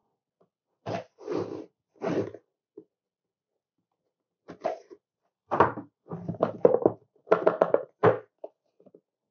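Cardboard box being handled on a tabletop: a run of short scraping, sliding and tapping sounds as it is turned and its lid is worked open. The sounds come in separate bursts, thickest in the second half.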